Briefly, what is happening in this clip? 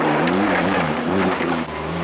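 Rally car engine revving hard, its pitch rising and falling again and again as the driver works the throttle and gears, over the rush of tyres on loose gravel.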